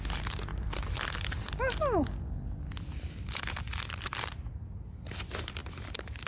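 A bag crinkling and rustling in three bouts as incense powder is shaken out of it into a bowl. A short falling whistle-like tone is heard about two seconds in.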